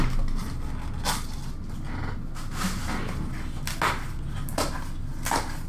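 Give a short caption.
A box of hockey trading cards being torn open and its contents handled: cardboard and wrapping tearing and crinkling, with irregular sharp clicks and knocks.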